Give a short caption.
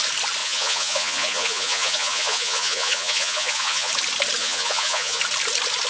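Small waterfall: a thin stream of water pouring over a rock ledge and splashing into a shallow pool, a steady, bright hiss of falling water.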